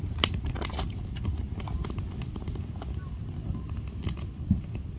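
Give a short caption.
Firewood burning in a metal fire-pit bowl, crackling with irregular pops.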